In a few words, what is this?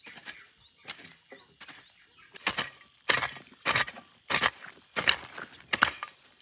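knocking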